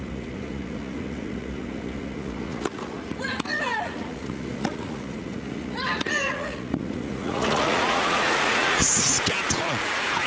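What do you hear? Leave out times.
Tennis stadium crowd.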